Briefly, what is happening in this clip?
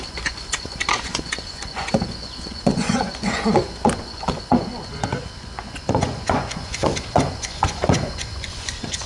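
Irregular knocks and thuds of hand brick-making work, bricks and clay handled on wooden moulds and boards, over a steady high insect buzz with occasional short high chirps.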